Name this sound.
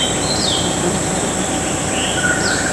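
insects and birds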